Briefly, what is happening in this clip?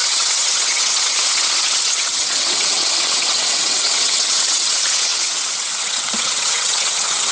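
Breaded chicken drumsticks deep-frying in hot oil, a steady, dense sizzle.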